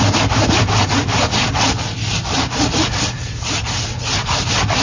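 Paper towel scrubbed briskly back and forth over a tooled leather belt, a steady run of quick rubbing strokes several a second. The antique paste has dried a little too long, so it takes hard rubbing to wipe it off.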